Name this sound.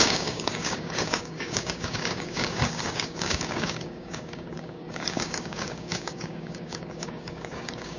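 plastic bag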